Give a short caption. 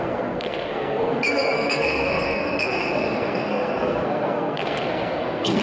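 A frontón ball bouncing on the floor and smacking against the walls of an indoor court during a serve and rally. Each hit echoes in the hall, and some brief high-pitched ringing comes with the knocks.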